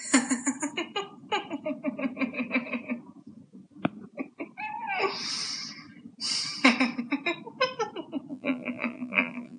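A person giggling in two long runs of quick, high-pitched 'ha-ha' bursts, with a breath drawn in between them.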